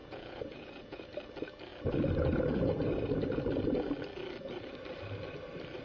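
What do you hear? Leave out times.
A scuba diver breathing through a regulator underwater.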